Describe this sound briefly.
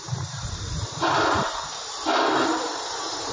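Steam locomotive exhaust.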